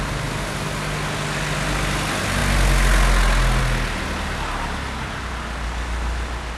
Taishan District, New Taipei City - Environmental sounds on the street
Environmental sounds on the street, Traffic Sound, Zoom H6